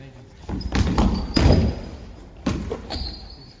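Basketball game in a large gym: the ball bouncing and several sharp thuds on the wooden court, echoing in the hall, with players' voices mixed in.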